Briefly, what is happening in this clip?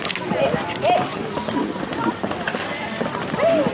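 Indistinct people's voices, loudest at a few moments, over the hoofbeats of a pony cantering on a sand arena.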